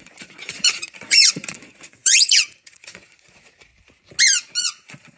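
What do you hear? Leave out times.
Squeaker in a rubber chicken dog toy squeaking as a husky bites down on it: a dozen or so short, pitch-bending squeaks in irregular clusters.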